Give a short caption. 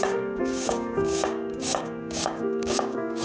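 A chef's knife slicing a shallot on a wooden cutting board.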